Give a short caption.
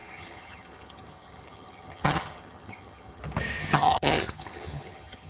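A football being kicked on a tarmac court.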